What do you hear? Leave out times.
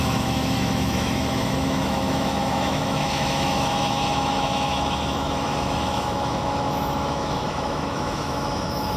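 GO Transit MP40PH-3C diesel locomotive and its bilevel train pulling away from a station. The engine's low rumble, working under load, slowly thins out as the train recedes.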